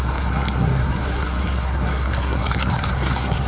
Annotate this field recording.
A small boat called the Tigris is passing by on the Seine river.